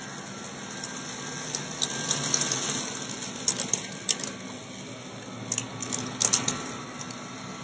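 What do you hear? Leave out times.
Upright vacuum cleaner running on carpet.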